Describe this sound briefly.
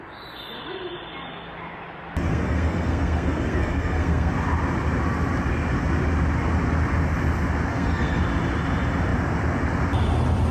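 Outdoor ambient noise.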